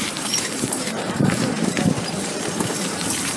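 Footsteps of a person walking on a paved street, picked up by a handheld phone microphone, with a couple of louder knocks about a second and a half and two seconds in.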